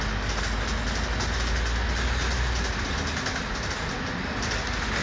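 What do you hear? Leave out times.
Scania K310UD double-decker bus heard from inside as it drives.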